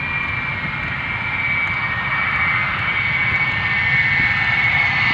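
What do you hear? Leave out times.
MiG-31K jet fighter's engines running as it rolls out after landing with drag chutes deployed: a high jet whine over a low rumble, the whine dropping slightly in pitch and growing louder as the jet nears.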